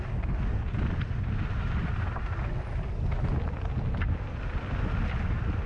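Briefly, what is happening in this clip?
Wind rushing over a GoPro's microphone while a mountain bike rolls down a dirt forest trail, mixed with tyre noise on the dirt.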